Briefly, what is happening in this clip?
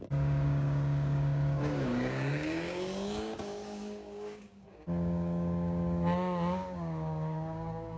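Rally car engines running hard at high revs.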